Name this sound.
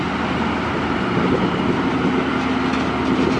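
diesel locomotive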